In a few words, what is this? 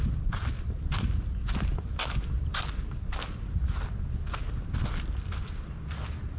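footsteps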